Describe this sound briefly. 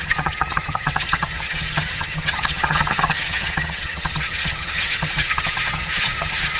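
Electric mountain bike riding uphill on a loose trail: a steady crackling of tyres over gravel and dirt.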